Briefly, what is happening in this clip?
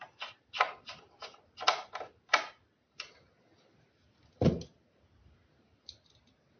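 Small hand screwdriver driving screws through a plastic keyboard case into its plate.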